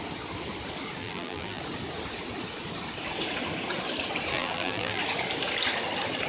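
Floodwater rushing through a street, a steady noisy rush. About three seconds in it turns brighter and a little louder, with scattered sharp ticks over the rush.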